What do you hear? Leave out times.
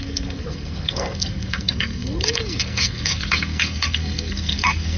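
Clams being stir-fried in a hot pan: a spatula stirring the shells, which clatter in quick sharp clicks over the sizzle of the frying.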